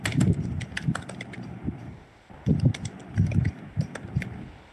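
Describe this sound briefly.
Computer keyboard typing in short bursts of clattering keystrokes with brief pauses between them.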